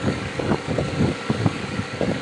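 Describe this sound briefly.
A steady mechanical hum and hiss.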